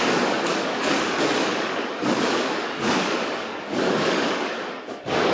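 Gunfire echoing inside a large supermarket: about nine loud shots at irregular intervals, each ringing out in a long reverberant tail.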